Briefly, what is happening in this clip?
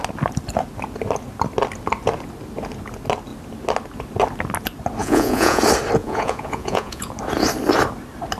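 Close-miked eating of wild raspberries: a dense run of small mouth clicks from chewing.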